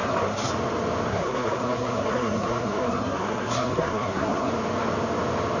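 Steady machine hum, with a faint click about half a second in and another near three and a half seconds in.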